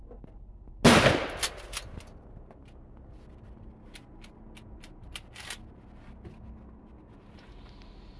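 A single loud shot from a Mossberg 500 pump-action shotgun about half a second in, with a short echo trailing off over the following second. A few light clicks follow a few seconds later.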